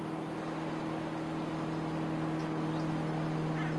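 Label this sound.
engine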